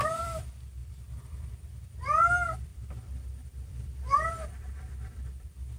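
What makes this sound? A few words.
cat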